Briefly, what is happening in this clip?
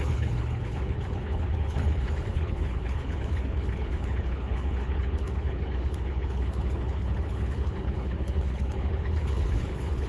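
Scania K230UB bus's rear-mounted five-cylinder diesel engine and ZF Ecomat automatic gearbox, heard from inside the cabin while driving. The engine note swells and eases several times as the bus accelerates and backs off.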